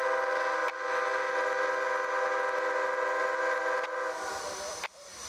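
Amtrak passenger locomotive's multi-chime air horn sounding one long blast, several notes at once, that dies away about five seconds in.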